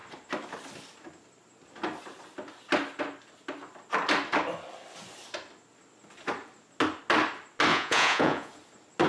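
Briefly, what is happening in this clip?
Plastic mallet tapping a window pane into its vinyl frame.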